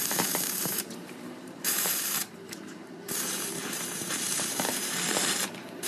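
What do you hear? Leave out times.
Stick (arc) welder welding a truck's steel rear axle.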